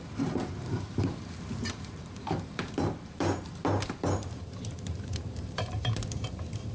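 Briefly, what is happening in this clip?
Irregular metallic clanks and knocks of iron tools and plates as cow horn is heated and worked by hand for comb making.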